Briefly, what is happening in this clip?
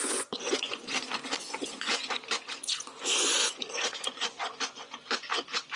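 A person slurps spicy cold naengmyeon noodles.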